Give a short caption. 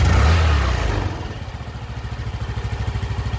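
Yamaha Mio MXi 125 scooter's fuel-injected single-cylinder engine idling steadily.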